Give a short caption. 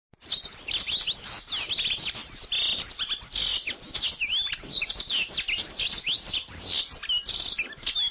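A dense chorus of many small birds chirping and twittering, with quick overlapping high calls.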